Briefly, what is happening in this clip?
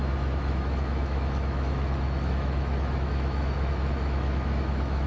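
Amtrak F59PHI diesel-electric locomotive's 12-cylinder EMD 710 engine running steadily while the train stands at the platform, a loud even low drone.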